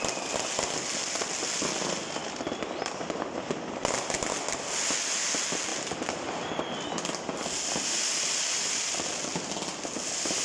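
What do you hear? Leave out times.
Many fireworks going off at once.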